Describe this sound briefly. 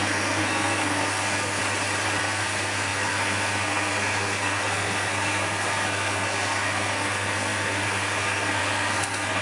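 Small Chinese metal lathe running steadily at about 600 rpm with a constant hum, a TCMT carbide insert taking a fine-feed cut along a salvaged steel bar. The steel is cutting cleanly.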